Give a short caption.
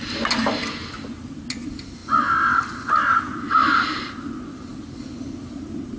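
Small metal clicks and rattles as an engine's carburetor and its linkage rods are worked loose by hand and with pliers.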